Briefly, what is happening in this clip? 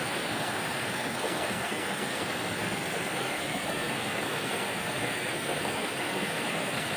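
Steady rushing of fast-flowing water in a small ditch.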